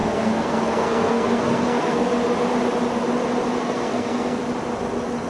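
PKP EU07 electric locomotive pulling a passenger train slowly out of the station: a steady electrical hum from the locomotive over the rumble of rolling wheels, loudest about one and a half seconds in. The hum stops near the end as the locomotive moves on, leaving the noise of the coaches rolling past.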